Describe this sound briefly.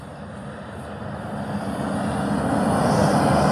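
Semi-trucks passing on a highway.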